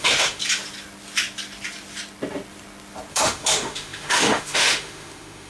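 Close handling noise from small plastic parts and cable wires: a run of short scrapes and clicks as the conductors are worked into an RJ45 keystone connector, louder in the second half.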